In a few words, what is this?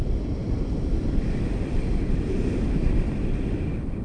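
wind noise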